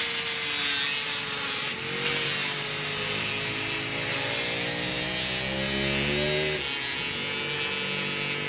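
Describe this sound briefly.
Electric angle grinder with a buffing wheel running steadily while it polishes a metal motorcycle exhaust pipe: a steady motor whine over a rough rubbing hiss.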